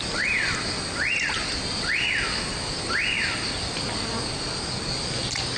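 A steady high insect drone, over which a bird calls a series of five rising-and-falling notes, about one a second, each pitched higher than the one before. A sharp click comes near the end.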